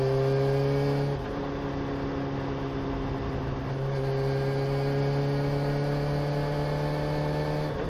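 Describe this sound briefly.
Honda CBR motorcycle engine under way.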